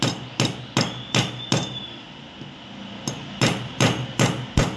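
Small hammer tapping the ends of steel-wire fishing-rod guides on a piece of iron: light metal-on-metal taps, about three a second, with a pause of about a second in the middle. The taps are flattening the guide tips so the binding thread will hold them on the rod.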